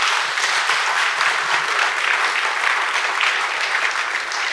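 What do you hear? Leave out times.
Audience applauding.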